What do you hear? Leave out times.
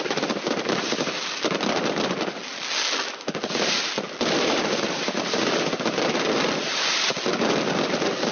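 Daytime fireworks.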